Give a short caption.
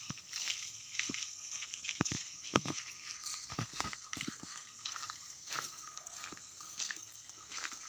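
Footsteps on a gravel path.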